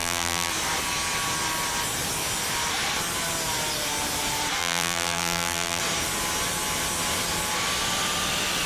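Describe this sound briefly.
Angle grinder with an abrasive disc sanding the surface of a welded stainless steel sheet-metal heart: a loud, steady grinding hiss, the motor's whine wavering in pitch as it is pressed onto the steel.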